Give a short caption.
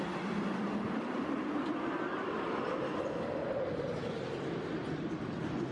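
Steel looping roller coaster's train with PTC (Philadelphia Toboggan Company) cars running along the track: a steady rumble of wheels on steel rail. Its pitch sinks.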